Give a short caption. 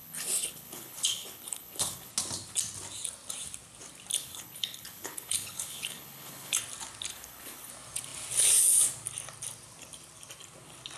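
Close-up chewing and biting of a person eating rice and cooked leafy greens by hand: a steady run of short, wet mouth clicks, with a few louder ones.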